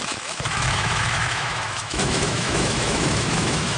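Fireworks going off: two sudden heavy booms, about half a second and two seconds in, each followed by a long low rumble that keeps going.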